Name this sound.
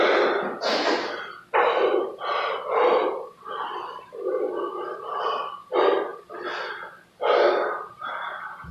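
breathing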